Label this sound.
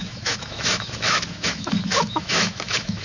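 cleaver chopping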